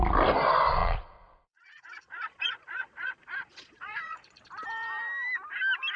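A loud rushing noise for about a second and a half, then a quick run of bird calls, each note bending in pitch, with one longer held note about halfway through. This is a sound logo over an end card.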